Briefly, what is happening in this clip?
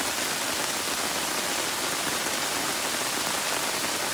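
Steady rain falling on broad leaves and garden plants: an even, unbroken hiss of drops.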